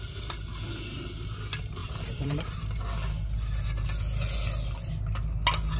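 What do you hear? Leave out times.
Tempering (chhaunk) of dal.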